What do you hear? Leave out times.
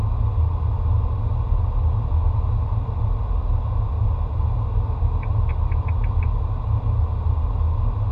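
Flight-deck noise of a Boeing 727 in low-level flight.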